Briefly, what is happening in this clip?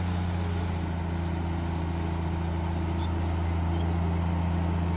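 Komatsu crawler bulldozer's diesel engine running steadily under load as the blade pushes soil, a loud low drone.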